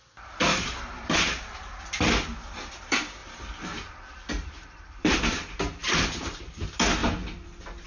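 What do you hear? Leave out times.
Hammer blows knocking down an interior wall's drywall and wood stud framing.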